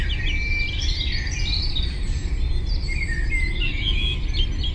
A real time recording by the wood shed at the end of the garden. This is 5am and the end of a 10 hour overnight capture. Ducks fly onto the pond, owls and birds call and thankfully there is hardly any traffic on Hanley Road. The cars you can hear are 2 -5 miles away their sounds reflecting from the Severn Valley floor up the lower slopes of the Malvern Hills. A mouse runs across in front of the recorder. A rat trap snaps. There is one sound early in this piece I cannot identify. I place the omni microphones in a 180 degree configuration on top of the rucksack which holds the recorder the whole kit then sits on a large chair an arms length from the pond facing south.
England, United Kingdom, 21 April 2022, 05:05